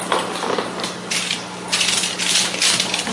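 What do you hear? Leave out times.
Ragdoll kittens batting and scuffling a small toy across a tile floor.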